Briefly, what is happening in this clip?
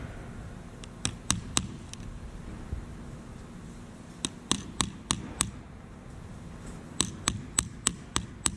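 Hammer tapping small nails through thin plywood gussets into a wooden aircraft rib, the nail held in needle-nose pliers; the nails clamp the glued gussets while the glue sets.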